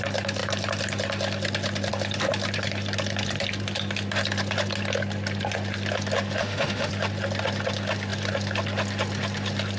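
A fork beating eggs, cheese and milk in a plastic measuring jug: rapid, continuous clicking of the fork against the jug with wet sloshing of the liquid, over a steady low hum.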